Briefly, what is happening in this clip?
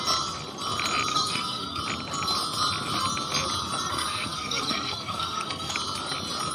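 Bells on a team of draft horses' harness jingling steadily as the horses walk, with a dense patter of small clinks and hoof falls throughout.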